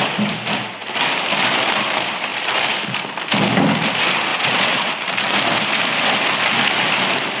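Clear plastic wrapping crinkling and rustling as it is pulled off a stainless steel gas-bottle holder, with a brief lull about halfway and dying away near the end.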